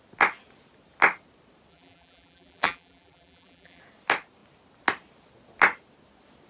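Single hand claps beating out the rhythm of a simple beginner's recorder tune, eight sharp claps in all: three about three-quarters of a second apart, then longer gaps of about one and a half seconds between some of the later ones.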